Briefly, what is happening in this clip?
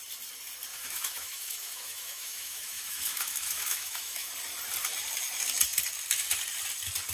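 Several battery-powered Plarail toy trains running on plastic track: motors whirring and wheels and cars clattering, with many sharp clicks and knocks.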